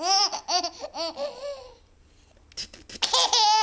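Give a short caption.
Baby of almost 8 months laughing in about six bouts of high, bubbling giggles, each set off by a short spitting noise.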